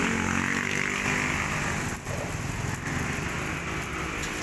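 Motorbikes passing close by on a street, their engine note dropping slightly as they go by in the first second or so, over steady traffic noise.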